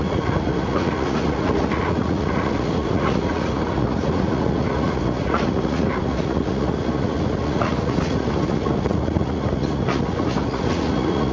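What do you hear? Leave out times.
Model train running on three-rail tubular track, heard from a camera riding on the train: a steady rumble of wheels and motor with irregular clicks as it passes over the rail joints.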